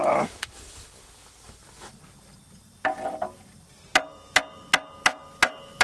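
Hammer blows on a seized alternator in a car's engine bay to free it: eight sharp, ringing metal strikes in steady succession, about two and a half a second, starting a little past the middle.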